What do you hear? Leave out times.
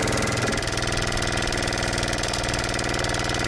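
Mamod Minor 1 toy steam engine running flat out on its own, uncontrolled: a steady whirring of the little engine and flywheel over a constant hiss of steam, with excess steam blowing off.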